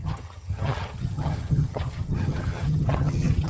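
Footsteps of a hiker walking on a dry dirt path.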